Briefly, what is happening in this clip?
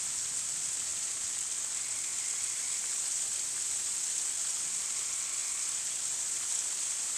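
Steady rain hiss at night.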